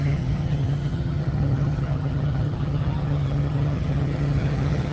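Steady low rumble of motorbike and street traffic, with no single sound standing out.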